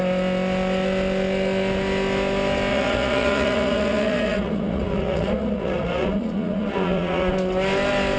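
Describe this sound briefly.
Honda Civic Type R engine heard from inside the cabin while the car is driven hard.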